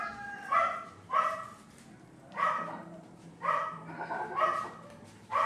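A dog barking repeatedly, about eight short barks at uneven intervals.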